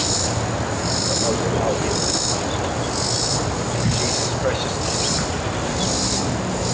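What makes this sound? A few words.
insect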